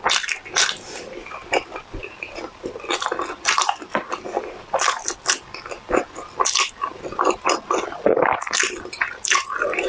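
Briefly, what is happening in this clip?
A person eating close to a clip-on microphone: repeated bites and chewing, with sharp, irregular crunching clicks throughout.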